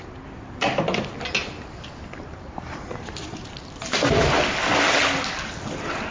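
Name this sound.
splash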